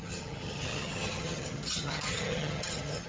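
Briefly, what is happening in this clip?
A metal spatula scraping frozen chocolate ice cream off a stainless steel cold plate and rolling it up. The spatula clicks sharply against the plate a few times, with a steady low hum underneath.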